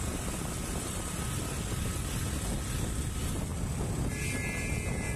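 Wind rushing over the microphone on a moving motorcycle, mixed with engine and road noise. A high steady tone sounds for about two seconds near the end.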